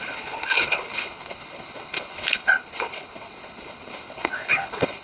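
Young orange-and-white cat meowing: one drawn-out meow falling slightly in pitch at the start, then a short rising chirp near the end. A brief sharp click about two seconds in is the loudest sound.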